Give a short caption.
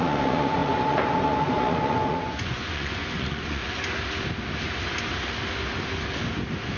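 Ship noise aboard the ferry Schleswig-Holstein.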